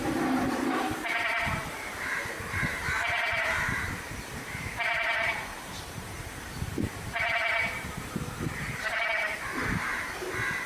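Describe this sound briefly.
White-breasted waterhen calling.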